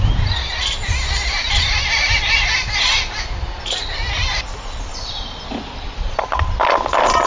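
Birds chirping in the background for the first few seconds. Near the end, a cluster of sharp metallic clinks with a short ring, as from steel bowls being handled.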